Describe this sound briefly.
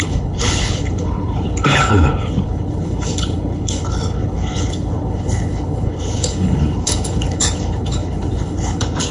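Cutlery clinking and scraping on plates, with chewing, over a steady low hum.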